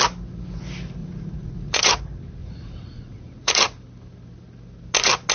Sound effects > Objects / House appliances
ShutterClick-My6D
I Made this by recording the shutter click combined with the mirror action of a Canon 6D DSLR camera with my Samsung Galaxy phone.
Shutter, Camera, Click